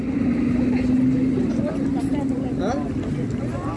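City street noise: a vehicle engine hums steadily, its pitch dropping to a lower note about halfway through, with faint voices of passers-by.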